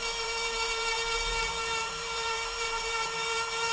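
Bosch rotary tool with a small grinding-stone bit running at a steady high whine while it grinds open resin-filled holes in a fibreglass deck's gelcoat, to give them a key for new gelcoat.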